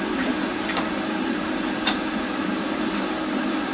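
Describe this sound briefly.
Steady machine hum from powered workshop equipment, with a few light clicks and taps of metal being handled as the unlit plasma torch is guided along the template and the clamped work is adjusted.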